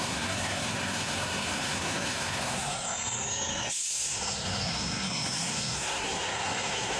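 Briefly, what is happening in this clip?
Diesel engines of off-road trial trucks.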